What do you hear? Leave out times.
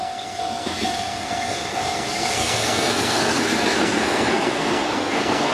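Container freight train passing close by.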